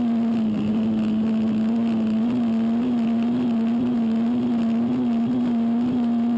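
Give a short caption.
Turbine engine of the #37 Beacon Plumbing unlimited hydroplane running hard at racing speed, heard from onboard: a loud, steady drone with a strong low tone, over the rush of water and spray.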